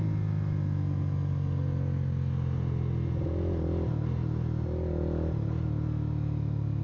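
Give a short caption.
Suzuki GSX-R150 single-cylinder engine heard from the rider's seat. It drops in pitch as the bike slows from speed.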